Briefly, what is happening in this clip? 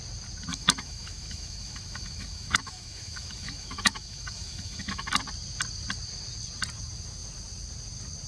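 Insects buzzing in a steady, high two-tone drone.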